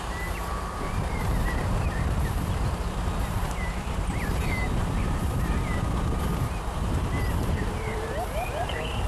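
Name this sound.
bird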